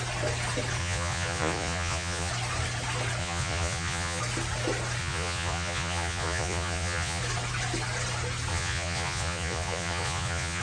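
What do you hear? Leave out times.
Aquarium filter running: a steady trickle of water over a constant low hum.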